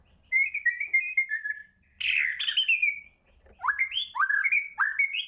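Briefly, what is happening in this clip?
White-rumped shama (murai batu) singing: a long run of varied, fast phrases of rapid down-sweeping notes and trills, broken by short pauses.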